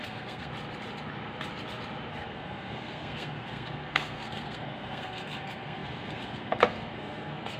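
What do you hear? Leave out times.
A hand mixing sauced Samyang instant noodles in a bowl: soft rubbing with a few light knocks.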